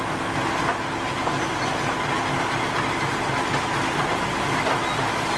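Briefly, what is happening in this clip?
Diesel railcar running along the track, heard through an open carriage window: a steady rush of wheel and wind noise.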